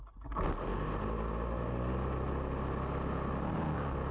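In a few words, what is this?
RC car engine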